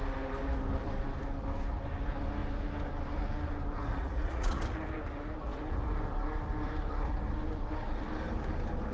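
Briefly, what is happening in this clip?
Wind rumbling over the microphone while riding, with a steady motor drone whose pitch shifts slowly.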